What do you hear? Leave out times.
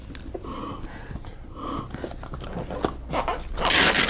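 Plastic medical packaging being handled and unwrapped.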